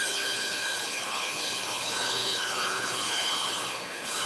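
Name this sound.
table saw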